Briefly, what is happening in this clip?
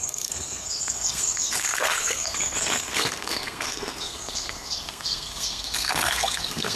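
Songbirds singing, a busy chorus of repeated high chirps and trills.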